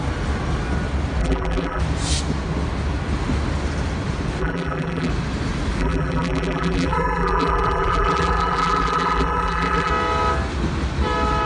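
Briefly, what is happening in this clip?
Norfolk Southern diesel freight locomotive's multi-chime air horn sounding the grade-crossing signal, long, long, short, long, as the train reaches the crossing.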